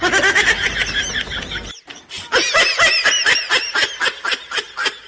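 Loud laughter in rapid, repeated bursts of about three or four a second, with a short break about one and a half seconds in; a man's hearty laugh starts up again near the end.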